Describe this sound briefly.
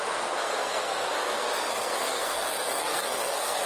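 Steady rushing of river water pouring over a low weir, an even, unbroken white-water sound.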